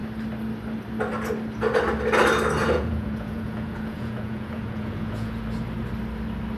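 Hand pump gun of a plastic cupping set being worked on suction cups: three short noisy strokes between about a half and two and a half seconds in, the last the loudest, then a couple of faint clicks, over a steady low hum.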